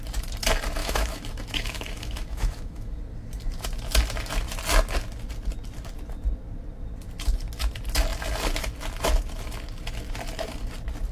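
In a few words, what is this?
foil wrapper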